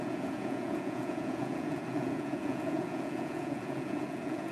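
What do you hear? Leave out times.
Sawdust burner firing, its flame jet blasting from the nozzle.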